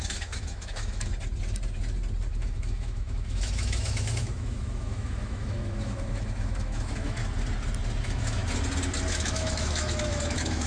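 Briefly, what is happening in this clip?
1975 Chevrolet C65 truck's engine idling steadily, a low rumble.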